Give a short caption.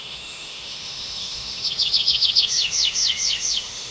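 Outdoor wildlife ambience.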